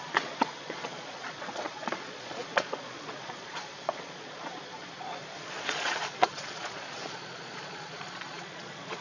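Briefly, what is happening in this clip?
A steady, thin, high-pitched insect whine, with scattered soft clicks and brief rustles.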